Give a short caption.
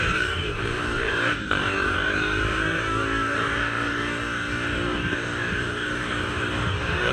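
YCF Bigy pit bike's new Daytona Anima 190 four-stroke single-cylinder engine being ridden gently during run-in, at light throttle.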